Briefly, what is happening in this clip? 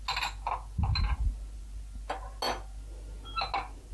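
Light clicks and clinks of a metal fork against a white ceramic salad bowl, about eight in all.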